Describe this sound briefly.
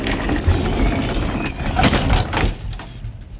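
Manual elevator running.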